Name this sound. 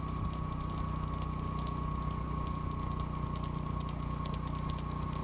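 vehicle engine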